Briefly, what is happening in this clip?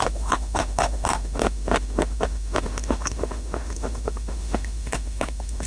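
A chalk bar being bitten and chewed.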